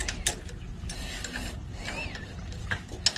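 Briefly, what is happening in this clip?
Ratchet wrench clicking and metal tools clinking on a diesel engine being reassembled after a top overhaul, in irregular bursts with a few louder metal strikes.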